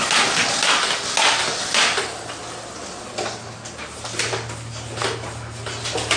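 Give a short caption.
Power wheelchair drive motor humming low in stretches, starting and stopping, amid clattering and knocks.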